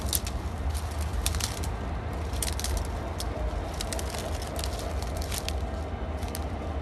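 Irregular crunching and crackling of footsteps in snow over a low steady rumble from the approaching diesel locomotive. The crunching thins out near the end.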